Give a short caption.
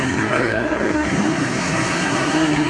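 Sport motorcycle engines running at high revs on a race track, their pitch rising and falling as the bikes accelerate, brake and change gear through the corners.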